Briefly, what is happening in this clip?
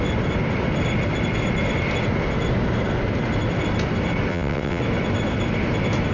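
Steady running noise of a 100 series Shinkansen at speed, heard inside the passenger cabin: a constant rumble of wheels on rail, with a faint high whine.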